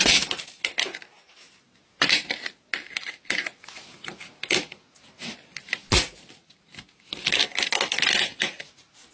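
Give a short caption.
Plastic LEGO plates being handled on a baseplate: clusters of clicking, tapping and scraping, with short pauses between them.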